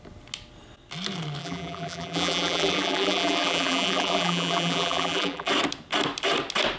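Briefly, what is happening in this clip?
Milwaukee Fuel impact driver driving screws through the saw fence into a plywood sacrificial fence.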